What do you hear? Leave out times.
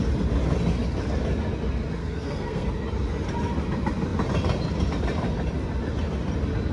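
Freight train of covered hopper cars rolling steadily past: a continuous rumble of steel wheels on rail, with scattered clicks as the wheels cross rail joints.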